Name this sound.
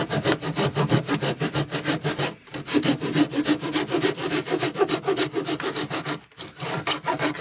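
hand saw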